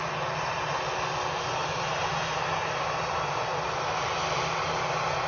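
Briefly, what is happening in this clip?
Jet engines of a Batik Air twin-jet airliner running loud and steady as it rolls along the runway.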